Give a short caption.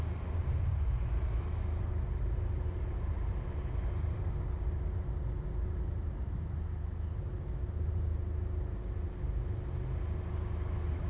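Steady low rumble of idling traffic, heard from inside a car.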